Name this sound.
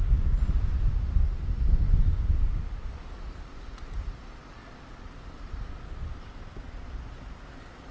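street traffic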